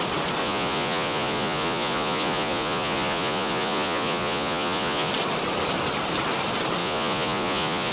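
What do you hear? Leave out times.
Heavy rain falling in a steady, even hiss, mixed with muddy floodwater rushing down a hillside.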